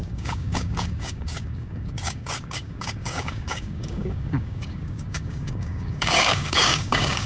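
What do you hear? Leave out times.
Hand tools cutting and scraping through overgrown vegetation: a run of irregular sharp snips and clicks over a low steady rumble.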